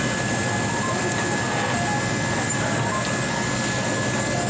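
Steady background hum with a thin high tone, and a few faint light clicks of metal as the rear brake caliper's pads and clip spring are handled.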